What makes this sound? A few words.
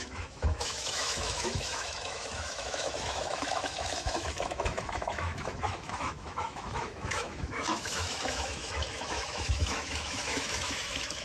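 running water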